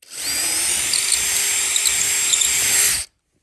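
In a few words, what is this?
drill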